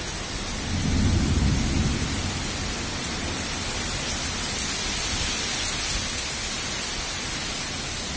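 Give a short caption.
Heavy rain pouring steadily in a storm.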